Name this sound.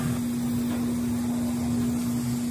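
car horn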